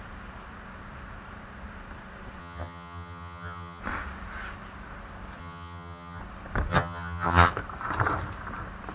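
Knocks and scrapes of a laptop being handled and laid face-down on a wooden workbench, a cluster of sharp knocks about six and a half to eight and a half seconds in, over a steady faint high-pitched whine.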